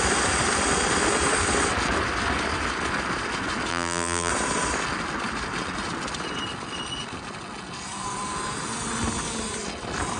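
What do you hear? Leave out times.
Volcon Grunt electric off-road motorcycle riding at speed.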